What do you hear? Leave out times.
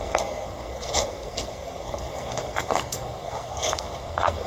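Footsteps through forest undergrowth: irregular crunches and snaps of leaf litter and twigs.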